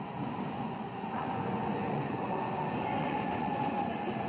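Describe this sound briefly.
Southeastern Class 395 Javelin electric multiple unit running in along the platform, growing louder as it nears: a rumble of wheels on rail with an electric whine that falls slowly in pitch as the train slows.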